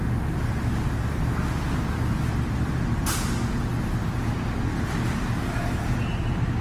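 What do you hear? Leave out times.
Diesel engine of a Volvo EC300DL hydraulic crawler excavator idling steadily, a loud low drone.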